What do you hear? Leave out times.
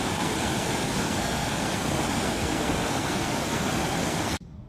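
Steady rush of water pouring down a cascading fountain wall and splashing into the pool below.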